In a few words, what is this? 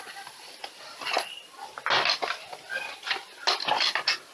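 handling noise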